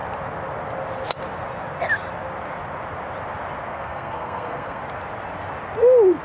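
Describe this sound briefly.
Steady outdoor background noise with a low hum.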